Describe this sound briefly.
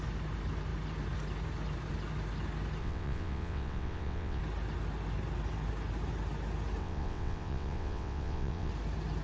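Heavy diesel trucks running with a steady low rumble.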